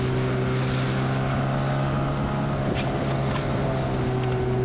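Boat engine running at a steady speed, a low even drone, with a couple of faint clicks about three seconds in.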